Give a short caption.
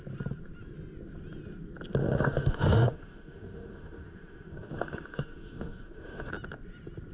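Small waves lapping against an inflatable paddleboard, with about four louder bursts of rustling and knocking as a fishing line and rig are handled on the board.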